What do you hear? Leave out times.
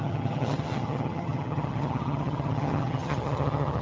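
Motorcycle engine running at low revs with a steady, fast chugging pulse.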